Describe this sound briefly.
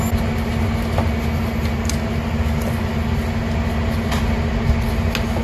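Scattered light metallic clicks and knocks as the clutch master cylinder and clutch line are worked into position by hand under the brake master cylinder.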